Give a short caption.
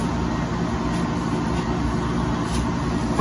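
Steady low hum of a running motor.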